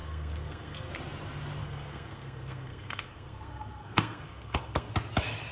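A small paper snack packet crinkling and rustling as a pet monkey handles and picks at it, with a quick run of sharp crackles near the end.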